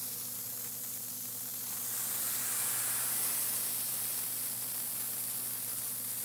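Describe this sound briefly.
Freshly smashed ground-beef patties sizzling on a hot cast iron griddle.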